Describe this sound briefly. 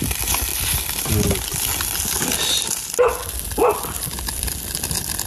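A dog barking.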